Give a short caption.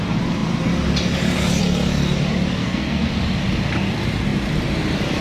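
Road traffic.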